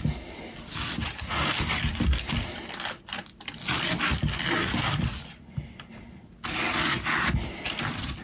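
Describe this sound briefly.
A large kitchen knife cutting through a slab of tiffin made of chocolate, crushed digestive biscuits and Maltesers, on baking parchment.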